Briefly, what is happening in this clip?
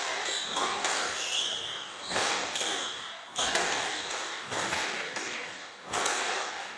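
Squash rally.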